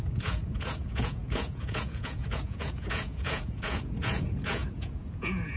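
A regular kitchen knife scraping the scales off a large flounder on a wooden cutting board, in quick, even strokes about four or five a second that stop shortly before the end.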